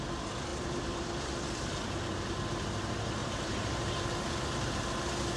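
Diesel freight locomotive approaching slowly, a steady low engine rumble with a faint steady hum, growing slightly louder.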